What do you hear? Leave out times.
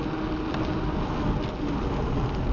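Steady street traffic and road noise.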